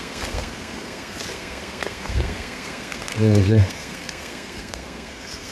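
Footsteps through dry leaf litter and twigs on a forest floor, with scattered snaps and rustles; a man's voice is heard briefly about three seconds in.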